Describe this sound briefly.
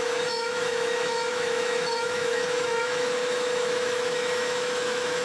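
Makita trim router running as a CNC spindle with a steady high whine over a constant hiss, while the machine cuts insert holes into an MDF spoil board.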